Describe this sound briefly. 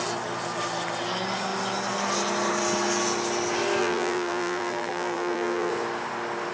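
Radio-control 70-inch Slick aerobatic plane flying overhead, its motor and propeller running steadily. The pitch steps up and down with the throttle through the manoeuvres.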